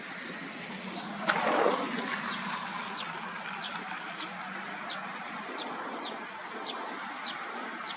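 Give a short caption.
Distant twin-engine jet airliner climbing away after takeoff: a steady, even roar.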